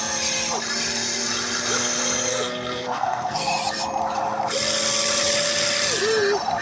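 Huina radio-controlled excavator's electric motors whining as the boom, arm and bucket move, starting and stopping in short runs, with the pitch sliding up and down as each movement begins and ends. Louder from about four and a half seconds in.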